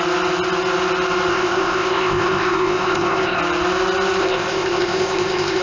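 Hexacopter's six DYS1803 brushless motors and propellers whining steadily in flight, heard through the onboard camera. The pitch dips slightly about three and a half seconds in and then rises a little higher.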